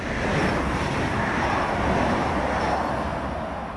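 Train running into a station: a broad rumble with rail noise that swells over the first second, holds, and eases off near the end. Faint high squeals come and go above it.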